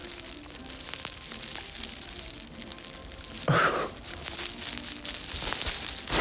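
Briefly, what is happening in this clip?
Handling noise from a phone held in the hand: soft rustling and scattered clicks over a low room hiss.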